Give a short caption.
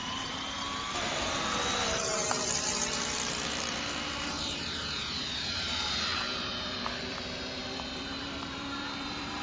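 OS FS120 Mk I four-stroke glow engine of a scale RC model plane running in flight, its note gliding up and down in pitch as the plane passes and turns.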